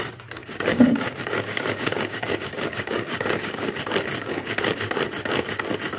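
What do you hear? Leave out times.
Pull-cord manual food chopper being yanked over and over, its blades whirring and clattering as they mince shallots and garlic in the plastic bowl.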